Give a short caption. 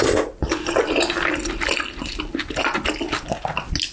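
Close-miked eating of a spicy octopus hot pot with chewy noodles.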